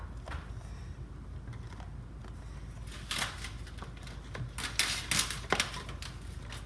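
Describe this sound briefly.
Plastic Elmer's school glue bottle being handled and squeezed over a plastic bowl.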